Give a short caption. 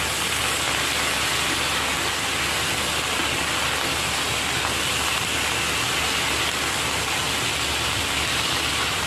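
Marinated chicken pieces frying in hot oil with onions in a nonstick wok: a steady sizzle.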